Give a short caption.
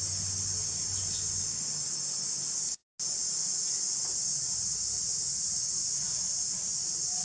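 Steady, high-pitched chorus of insects.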